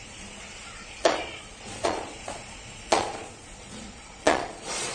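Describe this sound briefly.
Kitchen knife cutting potatoes on a chopping board: about ten irregular sharp knocks. Underneath them is a steady sizzle of onions frying in oil.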